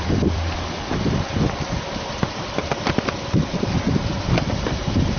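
Subaru Impreza Anesis 1.5i's flat-four boxer engine idling with the bonnet open, with irregular low rumbles and scattered clicks over it.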